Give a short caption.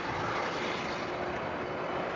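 Boeing 747-400F freighter's jet engines running at low power as it moves off after pushback, a steady even rumble and hiss.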